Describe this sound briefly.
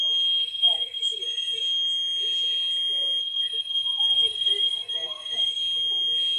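Building fire alarm sounding continuously.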